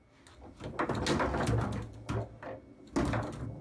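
Foosball table in play: the ball and rods clacking and knocking against the players and table walls in quick irregular hits, with one loud sharp crack about three seconds in.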